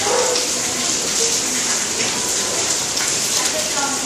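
Steady, even hiss of falling water, like rain or a running spray.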